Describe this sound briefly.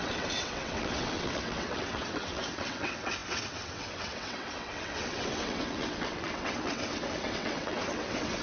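CN freight train's covered hopper cars rolling past, a steady rumble and rush of wheels on rail with the clickety-clack of wheels over rail joints.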